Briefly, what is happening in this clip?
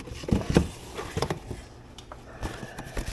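Cardboard packaging rustling and knocking as a small box is pulled out from inside a bike's shipping carton.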